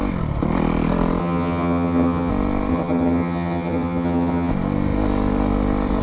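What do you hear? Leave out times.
Kawasaki KX250F dirt bike's single-cylinder four-stroke engine being ridden hard.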